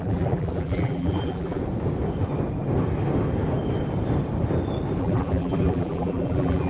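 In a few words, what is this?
city noise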